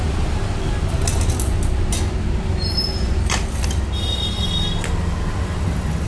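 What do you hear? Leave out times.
Small metal clicks and clinks, a few times, as coil springs are handled and hooked onto the shoes of a scooter's centrifugal clutch.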